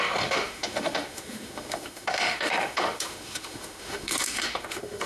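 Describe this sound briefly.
Metal clanking and quick clicking from hand tools as a foot pedal is fitted onto a steel frame, in four short bursts.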